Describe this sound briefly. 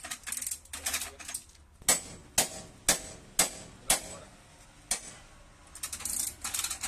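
Rapid metallic clicking of a ratchet as a chain puller hooked to the bent front frame rail is drawn tight.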